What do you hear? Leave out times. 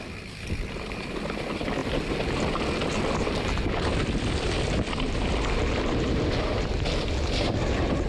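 Wind rushing over the microphone and knobby tyres rolling on a damp dirt trail as a 2021 Giant Trance X 29 3 full-suspension mountain bike descends, with clicks and knocks from the bike over bumps.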